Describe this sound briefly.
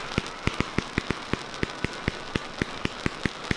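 Professional fireworks display.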